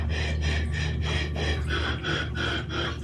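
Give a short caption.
A hand-held gong ringing faintly and wavering.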